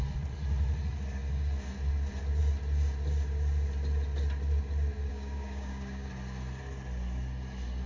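Bobcat 763 skid-steer loader's diesel engine working under load as it lifts and tips its bucket, a low rumble that swells and wavers, then eases off over the last few seconds as the loader backs away.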